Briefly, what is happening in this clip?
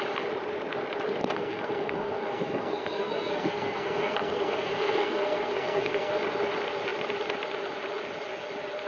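Gravel bike rolling fast downhill on a packed dirt road: steady tyre rumble and wind rush.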